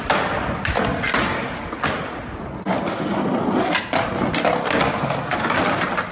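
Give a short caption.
Skateboard rolling over street pavement, its wheels rumbling steadily, with a number of sharp clacks and knocks from the board. The sound starts abruptly after a moment of silence.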